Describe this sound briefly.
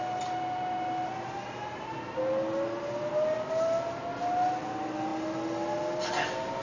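JR Kyushu 813 series electric train's inverter-driven traction motors as it pulls away.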